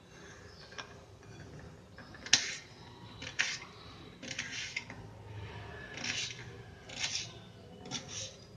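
Kitchen knife cutting a peeled potato on a plate: faint, short scraping strokes of the blade, roughly one a second.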